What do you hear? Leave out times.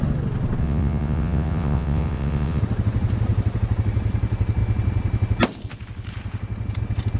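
A quad bike's engine idling with an even pulse.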